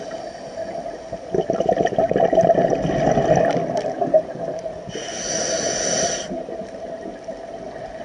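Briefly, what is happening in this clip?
Scuba regulator breathing heard underwater.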